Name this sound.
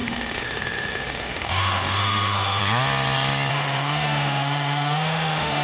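chainsaw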